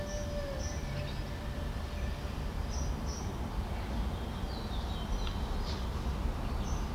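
Outdoor background: a steady low rumble with faint, short high bird chirps now and then. A held tone at the very start slides down and stops under a second in.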